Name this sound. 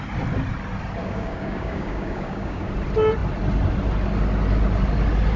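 car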